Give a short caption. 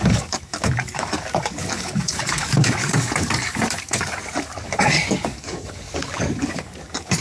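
Irregular knocks and thumps on a fishing boat's deck as freshly caught fish are handled and dropped aboard.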